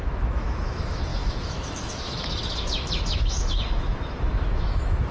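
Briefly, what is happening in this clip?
Steady outdoor rush of noise with wind buffeting the microphone in uneven low gusts.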